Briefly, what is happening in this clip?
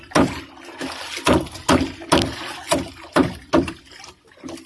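Wet gill net being hauled by hand over the side of a small wooden outrigger boat, water trickling and splashing off the mesh.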